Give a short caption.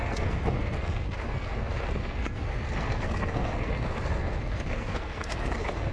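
Wind noise on the microphone over a mountain bike rolling down a rough trail: a constant rumble of tyres and frame with many sharp knocks and rattles from bumps.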